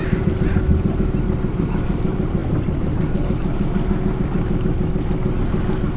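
Small boat's outboard motor running at low speed, a steady hum over a low rumble.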